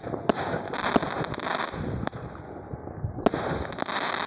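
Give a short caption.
A fireworks cake firing shot after shot.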